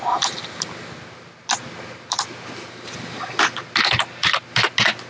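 Typing on a computer keyboard: a few separate clicks, then a quick run of keystrokes starting about three seconds in.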